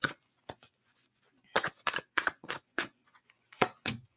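Oracle cards being shuffled and handled: an irregular run of sharp clicks and slaps, bunched together in the second half.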